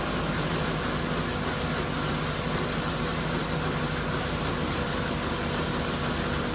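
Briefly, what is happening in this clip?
Multicrop thresher running steadily under load while threshing dry crop stalks: a dense, even machine drone with a steady hum.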